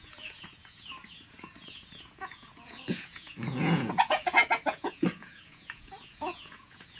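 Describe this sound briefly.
A flock of Barred Plymouth Rock chickens clucking and calling while they feed, with a few short pitched squawks and many quick clicks of beaks pecking the ground.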